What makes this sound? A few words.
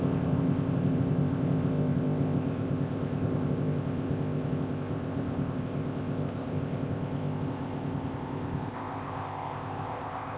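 machine hum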